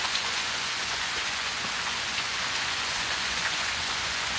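Heavy rain pouring down, a steady, dense hiss.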